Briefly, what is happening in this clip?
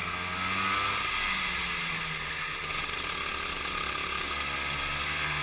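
Go-kart engine heard on board at racing speed.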